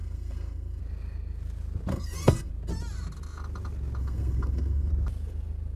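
UAZ off-road vehicle's engine running with a steady low rumble that swells for about a second between three and a half and four and a half seconds in. About two seconds in comes a brief, loud, warbling high-pitched sound.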